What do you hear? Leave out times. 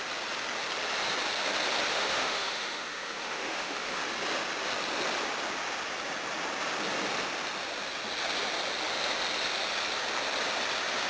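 Small sea waves breaking on the beach.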